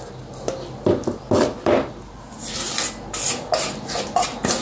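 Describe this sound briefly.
Cake batter being scraped from a mixing bowl into a greased loaf tin: a utensil scraping and knocking against the bowl and the tin, with irregular taps in small clusters.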